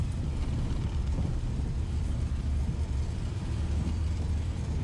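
Steady low drone of an SUV driving over sand dunes, heard from inside the cabin: engine and tyre rumble.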